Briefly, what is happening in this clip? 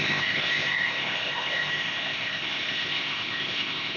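Engine-driven portable sawmill running steadily while boards of dried salam (Indonesian bay leaf) wood are fed across its saw table.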